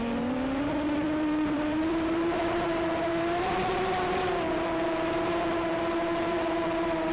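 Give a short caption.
A motor starting abruptly and speeding up.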